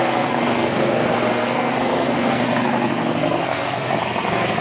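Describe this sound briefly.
Pezzolato PTH 40.70 MULTICUT drum wood chipper, PTO-driven by a tractor, chipping logs: a loud, steady chipping noise over the tractor engine working under load.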